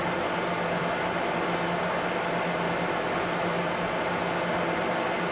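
Room tone: a steady, even hiss with a faint constant low hum and no distinct events.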